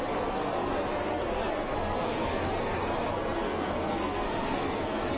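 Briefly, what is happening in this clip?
RS-25 liquid-hydrogen/liquid-oxygen rocket engine, the former Space Shuttle Main Engine, firing at full run on a static test stand: a loud, steady, unbroken rush of noise with no change in pitch or level.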